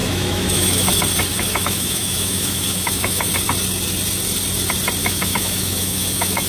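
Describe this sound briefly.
Sharp knocks of a wooden mallet striking a wood chisel as it cuts hinge recesses into a hardwood frame.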